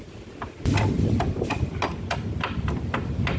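Hand tool working on a motorcycle's front wheel axle as it is refitted after greasing the bearings: a run of sharp metal clicks, about five a second, starting about a second in.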